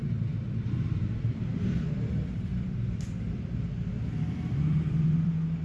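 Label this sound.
rumble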